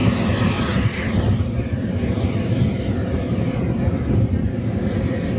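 Small Frank model jet turbine running steadily in an RC scale Lockheed U-2 as it taxis on grass: an even jet hiss, a little louder for the first second or so.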